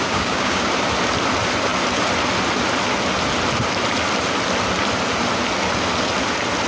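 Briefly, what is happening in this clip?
Steady rain falling, an even continuous hiss.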